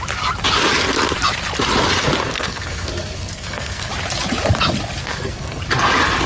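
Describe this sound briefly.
Geese honking: short calls now and then.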